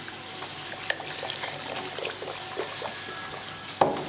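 Creamy yogurt and egg-yolk liaison poured from a bowl into a pot of hot soup while a ladle stirs it, a steady liquid pour with small scattered ticks. A brief louder sound about three and a half seconds in.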